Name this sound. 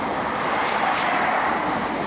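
train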